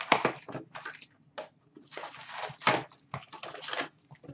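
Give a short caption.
Hands tearing open a cardboard Upper Deck SP Authentic hockey card box and pulling out the wrapped card packs: a run of irregular tearing, crinkling and rustling with sharp cardboard clicks.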